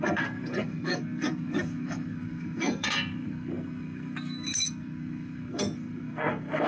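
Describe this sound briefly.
Steel lowering-shackle hardware and hand tools clinking and knocking as a shackle and its bolt are fitted to a pickup's rear leaf-spring hanger: scattered sharp metal clicks and knocks, with a steady low hum underneath.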